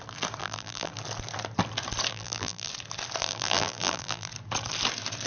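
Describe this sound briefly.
Plastic shrink wrap being picked at and peeled off a Blu-ray case by hand: continuous irregular crinkling and crackling of the thin film, with sharp snaps as it tears and comes away.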